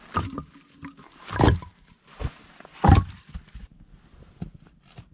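Packed snow crunching: three loud crunches about a second apart, with softer crunches between them, then a few quiet scuffs and clicks.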